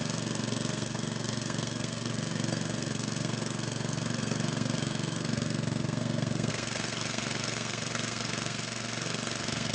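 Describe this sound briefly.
A small motor running steadily and loudly.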